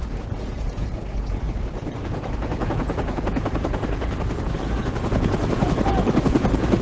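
Helicopter rotor chopping in a fast steady beat, growing louder as it approaches, over a low rumbling drone.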